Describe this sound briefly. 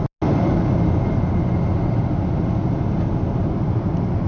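Cabin noise of a Boeing 777-300ER climbing out: the steady drone of its GE90-115B engines and air rush.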